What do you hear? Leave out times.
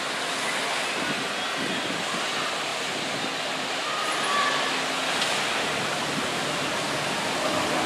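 Steady outdoor noise of wind and distant surf, with faint far-off voices.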